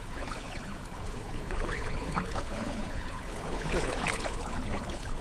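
Wind and water noise aboard an offshore fishing boat: a steady low rumble with scattered small clicks and knocks.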